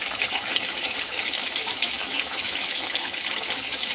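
Chicken and potato curry bubbling and sizzling in a pot as it fries in the water released by the chicken, a steady crackling hiss.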